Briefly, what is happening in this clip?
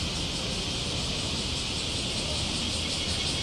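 Chorus of summer cicadas: a steady, shrill high buzz with a fast pulse, over a low background rumble.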